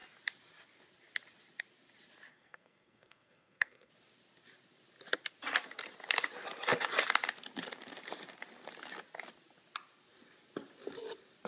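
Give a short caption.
Plastic packaging crinkling and a small cardboard box being handled and opened by hand.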